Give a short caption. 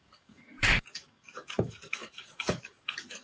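A cat rummaging among books and papers: scattered soft rustles and light knocks.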